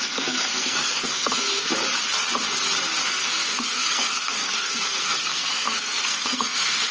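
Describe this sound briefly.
Chopped yardlong beans and potato pieces sizzling in hot oil with browned onions in a kadhai, a steady frying sizzle.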